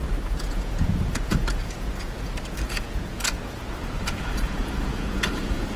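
Scattered light clicks and knocks of things being handled inside a Toyota's cab, over a low steady rumble.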